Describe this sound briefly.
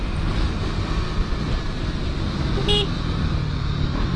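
Bajaj Pulsar NS200's single-cylinder engine under way.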